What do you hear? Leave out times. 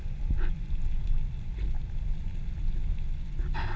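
Underwater ambience picked up by a diving camera.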